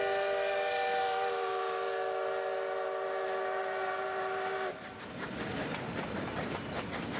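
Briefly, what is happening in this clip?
Chime steam whistle of narrow-gauge steam locomotive No. 488 blowing long blasts, with two short breaks and a brief pitch wobble.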